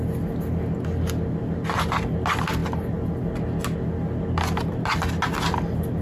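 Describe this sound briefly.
Small cut-out paper pieces being picked up and set down on a cardboard board, heard as a handful of faint, brief rustles and taps over a steady low hum.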